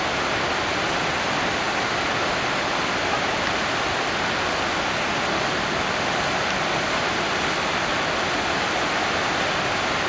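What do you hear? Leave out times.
A waterfall cascading over boulders, a steady, even rush of falling white water.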